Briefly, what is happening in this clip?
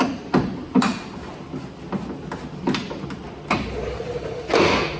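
Hand work with a screwdriver on a steel ute tailgate: irregular clicks, scrapes and knocks of the tool, screws and panel against the metal. They grow busier part way through.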